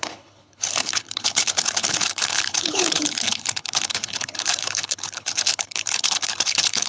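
Plastic wrapper of a wafer-roll candy pack crinkling and crackling continuously as it is handled in the hands, after two sharp clicks at the very start.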